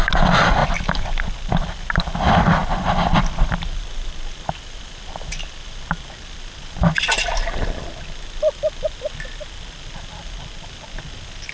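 Water sloshing and splashing around a camera held at the waterline, in uneven surges, with scattered sharp knocks and clicks.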